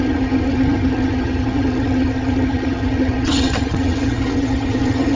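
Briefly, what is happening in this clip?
TIG welder's steady electrical hum.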